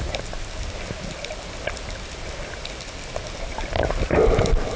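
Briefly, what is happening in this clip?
Muffled underwater sound from a camera held below the surface.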